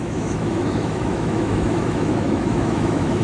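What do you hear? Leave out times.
Dog growling low and continuously, with a few short sharp barks.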